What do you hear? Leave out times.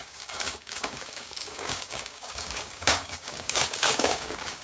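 Cardboard box being slit open with a pocket knife and its flaps pulled and handled, a run of rustling, scraping and knocks.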